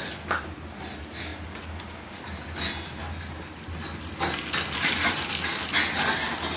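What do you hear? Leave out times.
Small round biscuits dropped by hand onto dry kibble in a stainless steel bowl: scattered light clicks and clatters with bits of rustling, over a steady low hum.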